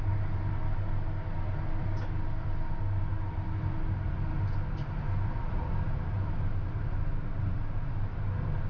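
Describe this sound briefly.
CAF Urbos 100 tram running along the track, heard from on board: a steady low rumble of wheels on rail.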